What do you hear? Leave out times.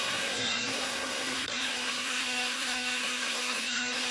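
Electric hand mixer whipping heavy cream in a glass bowl, its motor running steadily at one speed with an even whine.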